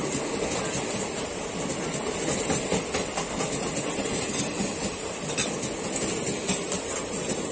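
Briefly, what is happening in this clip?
Passenger coaches of the Silchar–Coimbatore weekly superfast express rolling past a platform. The steel wheels keep up a steady rumble on the rails, with clickety-clack over the rail joints and a few sharper clacks.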